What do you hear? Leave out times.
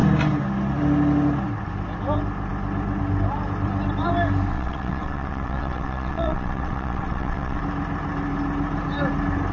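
Large forklift's engine running under load, rising in speed several times as it works the heavy tracked machine, with occasional brief knocks.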